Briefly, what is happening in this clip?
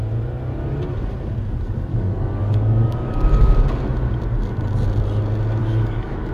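Car driving.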